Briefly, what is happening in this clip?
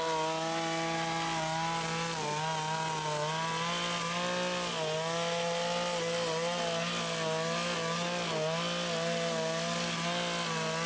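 Zenoah BCZ261 brush cutter's 25.4 cc two-stroke engine running at high speed while its saw-toothed nylon cutter mows grass. The engine note holds steady, dipping in pitch briefly a few times as the cutter takes load.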